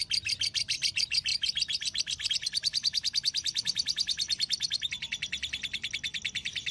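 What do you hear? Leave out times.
Lovebird 'ngekek'.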